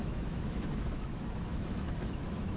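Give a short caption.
Steady road noise heard from inside a moving car's cabin.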